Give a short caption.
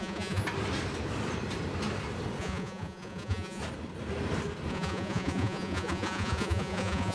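Mixed freight cars (gondolas, tank cars, covered hoppers) rolling steadily past close by: a continuous rumble of wheels on rail with irregular clicks over rail joints and occasional short, high-pitched wheel squeals.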